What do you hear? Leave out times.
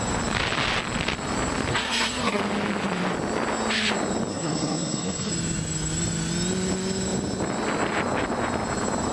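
Remote-controlled drone's electric motors and propellers running in flight, heard from the drone's own camera: a steady hum whose pitch dips and rises with the throttle.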